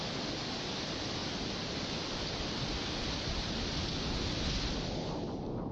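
Whitewater rapids rushing loudly and steadily around the kayak. About five seconds in, the bright hiss drops away and leaves a muffled low rush.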